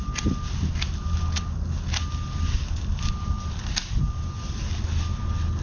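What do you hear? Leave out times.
Dead, dry annual fountain grass rustling and crackling as it is pulled out of concrete pots by hand, with scattered sharp snaps, over a steady low hum.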